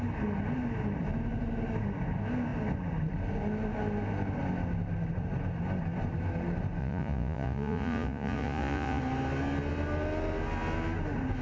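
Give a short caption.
Ford Escort race car's engine at full throttle, heard from inside the cockpit: the pitch climbs steadily through each gear and drops sharply at each upshift.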